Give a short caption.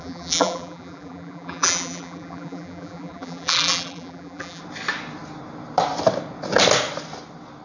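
Spoon knocking and scraping against a plastic tub and mixing bowl as butter is scooped into the flour: about eight scattered clicks and knocks over a steady low hum.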